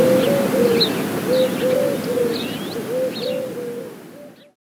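Outdoor birdsong: a pigeon cooing in a string of short, low, arched notes, with smaller birds chirping higher above it. Everything fades out shortly before the end.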